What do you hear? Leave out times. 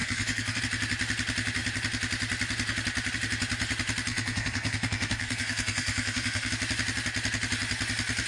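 ATV engine idling steadily.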